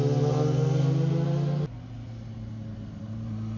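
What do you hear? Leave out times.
Sport motorcycles ridden through a hairpin bend, their engines revving, with the pitch rising as they accelerate out of the curve. The sound breaks off abruptly a few times where one pass ends and the next begins.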